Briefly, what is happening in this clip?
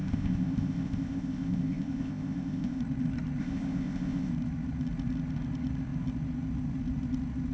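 Airbus A330-200 at takeoff heard from inside the cabin.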